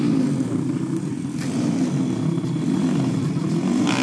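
Small four-stroke underbone motorcycles (a Yamaha Vega and a Honda Karisma) running hard in a street race, a steady engine rumble. A louder, higher burst of sound comes near the end.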